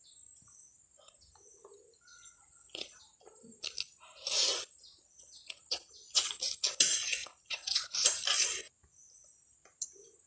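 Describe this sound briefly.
Person eating instant noodles with a fork: irregular, short slurps and chewing smacks, with now and then a light clink of the fork on the plate.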